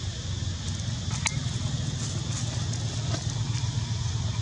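Steady low background rumble with a hiss over it, and a faint click about a second in.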